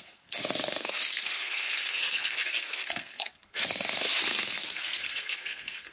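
Electric demolition breaker hammering its chisel into brickwork and mortar in two bursts of rapid blows, the first starting just under half a second in and the second after a brief pause near the middle, stopping shortly before the end.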